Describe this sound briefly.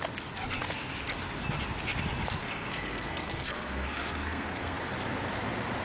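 Footsteps on a concrete sidewalk, with scattered light clicks and ticks, over steady outdoor background noise.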